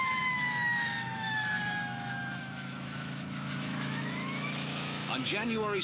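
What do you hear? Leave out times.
Police motorcycle siren wailing over the motorcycle's engine running.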